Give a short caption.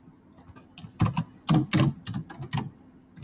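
Typing on a computer keyboard.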